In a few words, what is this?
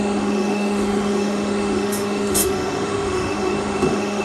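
electric motor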